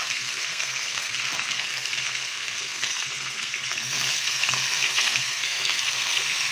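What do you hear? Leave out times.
Raw chicken pieces sizzling skin-side down in hot oil in a frying pan as they are seared to brown.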